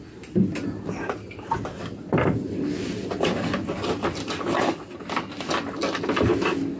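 Knocks and clunks of a boat steering helm and its screws being handled and fitted inside a wooden console. A few sharper knocks about every two seconds come over steady rustling and scraping.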